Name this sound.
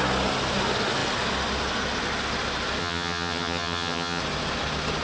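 car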